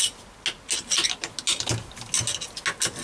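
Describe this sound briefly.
Irregular clicks, clinks and knocks of steel parts being handled as a drill is taken off a lathe toolpost drill attachment and a diamond lapping table fixture is fitted into the toolpost.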